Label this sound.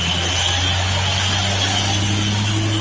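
truck engine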